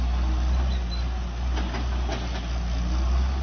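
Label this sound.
excavator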